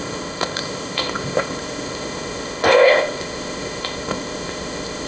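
Spoonfuls of oil being measured from a glass bottle into a measuring spoon and tipped into flour in a stainless bowl: a few small ticks and drips, then one sharp knock about three seconds in.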